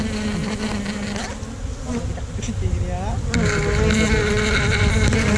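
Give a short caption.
Honey bees buzzing around their nest as it is broken out of a tree-trunk cavity: a steady drone of many bees.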